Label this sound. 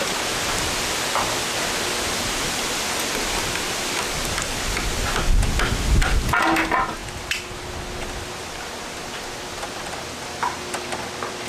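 wind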